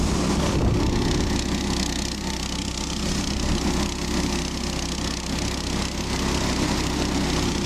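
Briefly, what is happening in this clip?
Small single-cylinder petrol engine of a tracked motor-dog (motorized sled tug) running steadily under load, with the hiss of its track churning through snow and slush.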